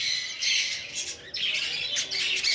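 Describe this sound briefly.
Many small aviary birds, finches among them, chattering and calling at once in a dense, unbroken chorus.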